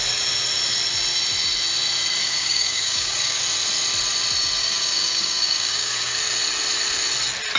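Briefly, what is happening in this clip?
DeWalt DWC860W 4-3/8-inch hand-held wet/dry tile saw with a diamond blade, cross-cutting high-polish hard porcelain tile.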